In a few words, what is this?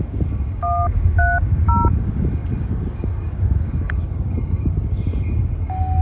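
DTMF tones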